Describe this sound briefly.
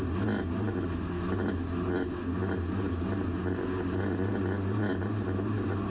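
Banger race car's engine heard from inside its stripped cabin while racing, the engine note rising and falling repeatedly as the driver goes on and off the throttle.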